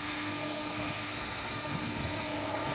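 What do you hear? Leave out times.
Turbofan engines of a taxiing Airbus A330 running with a steady jet whine and several held tones.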